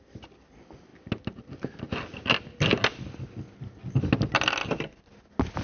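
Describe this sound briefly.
Small clicks and scrapes of a plastic Deutsch pin-removal tool being worked into a round metal multi-pin connector, with pliers handling it, to release a terminal pin from the rubber seal.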